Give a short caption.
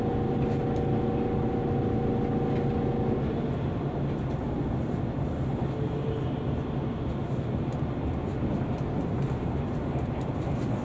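Electric train running at steady speed, heard from inside the carriage.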